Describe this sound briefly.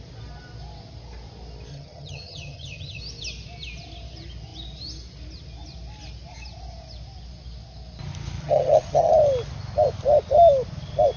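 Spotted doves cooing.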